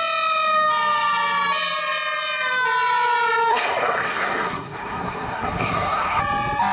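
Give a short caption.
Fire truck warning devices in succession: a Q-type mechanical siren winding up and down in long pitch glides, and two-tone air horns switching rapidly back and forth between two pitches, with abrupt changes from one truck to the next.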